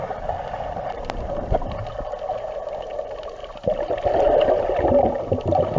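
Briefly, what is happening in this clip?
Muffled underwater water noise heard through a camera's waterproof housing: irregular sloshing and gurgling that swells and fades.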